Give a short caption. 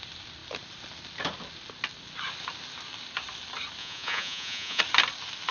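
Meat and onions sizzling in a frying pan over a portable gas stove, a steady hiss.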